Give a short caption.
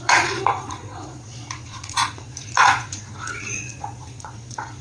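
A steel spoon scraping and clinking against a stainless steel idli mould plate as freshly steamed idlis are prised out of their cups, in irregular sharp clicks and knocks. A faint steady low hum runs behind.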